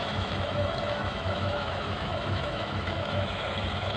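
Thick potato and pointed gourd curry bubbling as it simmers over high heat in an open pressure-cooker pan, over a steady, pulsing low hum.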